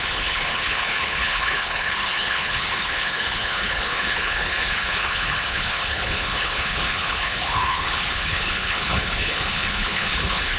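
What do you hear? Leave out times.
Steam locomotive hissing steam: a loud, continuous hiss.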